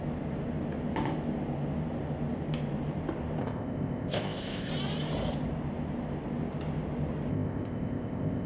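Cordless drill-driver whirring for about a second, backing a screw out of the plastic engine cover, with a few light clicks of tool handling before it. A steady low hum runs underneath.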